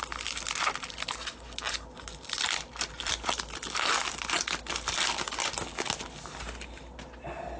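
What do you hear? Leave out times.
Shiny foil wrapper of an Upper Deck hockey card pack crinkling and tearing as it is ripped open by hand.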